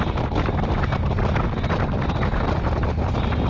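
Wind buffeting the microphone of a motorcycle-mounted camera at road speed, over the motorcycle's engine running steadily underneath.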